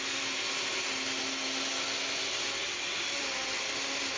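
Countertop blender motor running steadily at high speed through a thick load of frozen pineapple, vanilla ice cream and pineapple juice. The mix is too thick and frozen to blend easily: the blender really doesn't like it.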